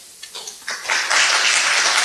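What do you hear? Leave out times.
Small audience applauding.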